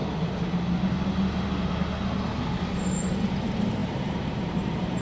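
Steady car cabin noise from inside a moving car: a low, even engine hum under road noise.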